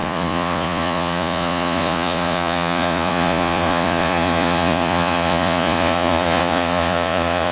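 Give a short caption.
British Rail Class 09 diesel shunter's engine running as it hauls a rake of coaches slowly past, growing steadily louder as it approaches.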